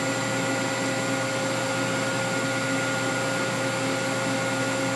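Cincinnati Milacron Avenger 250MT CNC lathe powered up, giving a steady hum with several steady tones, while its hydraulic tailstock body is traversed. The sound stays even throughout.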